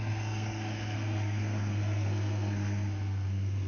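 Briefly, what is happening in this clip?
Heavy diesel trucks passing on a bend.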